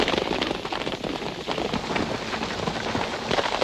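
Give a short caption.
Hoofbeats of several galloping horses, a dense clatter on a hissy old film soundtrack.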